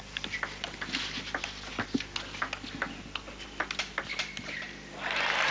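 Table tennis rally: the ball clicks in quick, irregular succession off the bats and table. About four and a half seconds in, the point ends and the crowd bursts into applause.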